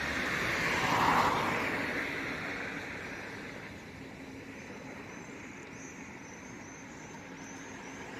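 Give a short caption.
A trolleybus passing by.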